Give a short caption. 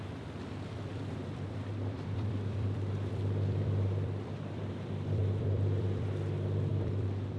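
Large motor yacht's engines running with a steady low drone under the rush and splash of its bow wake through choppy water, with wind buffeting the microphone.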